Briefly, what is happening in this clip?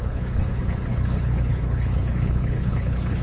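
Compact tractor's engine idling steadily.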